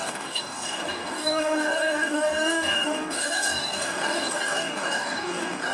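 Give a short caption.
TTC Flexity Outlook streetcar's wheels squealing in steady high-pitched tones as it rounds the curve of the loop track.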